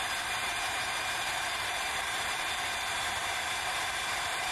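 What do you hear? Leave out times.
Motorized winch running at a steady speed, hauling a log section up to a highline: a constant whine with a hiss.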